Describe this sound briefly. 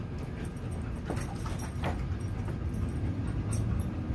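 Pit bull-type dog whining faintly, with a few sudden sharp sounds.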